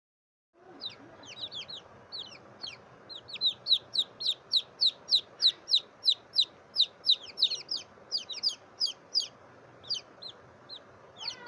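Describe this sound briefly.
A baby chick peeping loudly and insistently.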